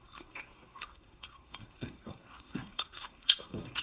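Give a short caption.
Crunching bites into a crispy fried spring roll's pastry wrapper and close-miked chewing, in irregular crackling bursts.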